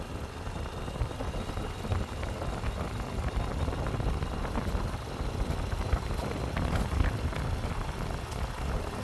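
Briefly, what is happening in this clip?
Vehicle engine and road noise.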